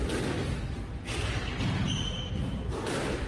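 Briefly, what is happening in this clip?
Squash court between rallies: sneaker soles squeaking on the wooden floor, with a few scattered knocks from the squash ball and footsteps over a steady low hum of the hall.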